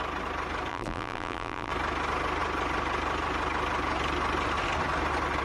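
Tractor engine idling steadily, with a fast, even low knock; one brief click about a second in.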